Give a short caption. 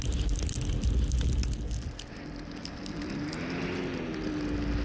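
Car driving on a snowy city street: a steady low rumble of road and engine noise with scattered clicks and ticks.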